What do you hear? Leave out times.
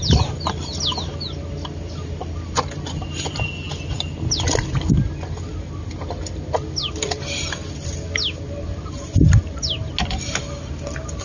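Chickens clucking faintly.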